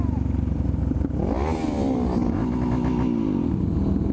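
Motorcycle engine running under way, revving up sharply about a second in, then its pitch falls away gradually as the throttle is eased.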